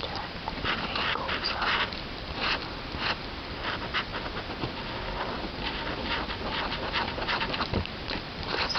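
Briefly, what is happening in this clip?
Felt-tip marker scratching across paper in quick, irregular strokes as it colours in a shape.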